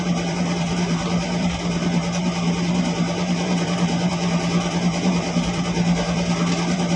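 A steady low hum under a faint, even hiss and crackle of sweet and sour sauce with sliced onions simmering in a frying pan.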